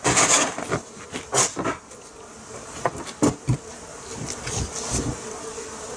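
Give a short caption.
Honeybees buzzing, with a faint steady hum, under knocks and scrapes from a wooden frame of honeycomb being handled on a steel table.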